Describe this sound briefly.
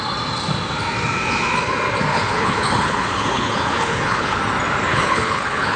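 Basketball game noise in a large gym hall: basketballs bouncing on the hardwood court over a steady hubbub of players' and spectators' voices.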